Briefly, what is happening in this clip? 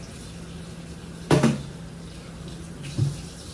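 Kitchen tap running steadily into a sink, with three knocks of kitchenware.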